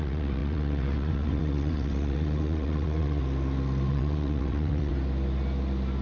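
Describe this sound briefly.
Jeep engine running steadily while driving up a dirt trail, heard from on board.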